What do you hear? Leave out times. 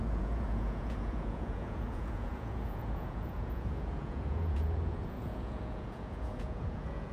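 Steady city road traffic.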